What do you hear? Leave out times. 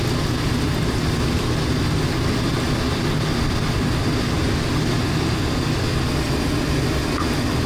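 Commercial kitchen noise: a steady low rumble with a few faint clicks.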